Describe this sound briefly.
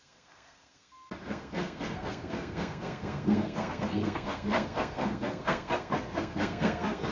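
Steam train running, heard from inside a passenger carriage.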